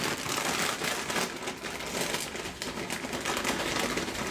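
Close-miked crunching and crackling of Doritos tortilla chips, a dense run of rapid crisp clicks.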